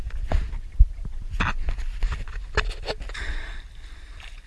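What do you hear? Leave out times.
People's voices over a steady low rumble, with sharp knocks now and then.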